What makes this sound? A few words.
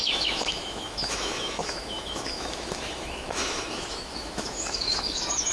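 songbird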